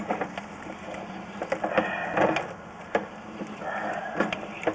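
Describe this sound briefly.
Sewer inspection camera's push cable being fed into the drain line, with irregular clicks and rattles. The camera head is submerged in a belly, a sag in the pipe that holds standing water.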